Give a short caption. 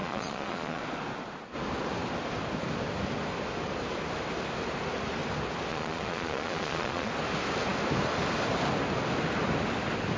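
Steady rushing of wind on the microphone and water washing at the shore.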